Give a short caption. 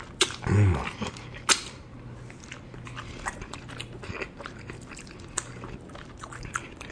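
Close-miked eating of cheese-sauce-covered fried chicken: wet chewing, smacking and crunching of the fried skin as it is bitten.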